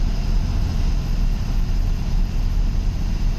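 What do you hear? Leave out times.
Ashok Leyland bus diesel engine running under way, heard from the cab: a loud steady low drone.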